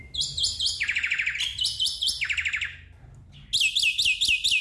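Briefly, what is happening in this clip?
Black-winged myna (jalak putih) singing.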